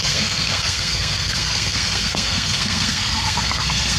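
Steady outdoor forest ambience: an even hiss with a faint tick about two seconds in.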